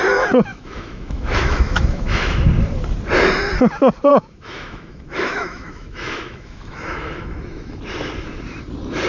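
A person's voice gives a short falling call, then three quick vocal bursts about three and a half seconds in, followed by heavy, evenly paced breathing over low wind rumble on the microphone.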